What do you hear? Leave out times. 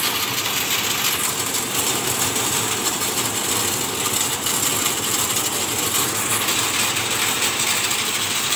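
Small engine-driven rice thresher (bolhot) running steadily as rice stalks are fed into its drum.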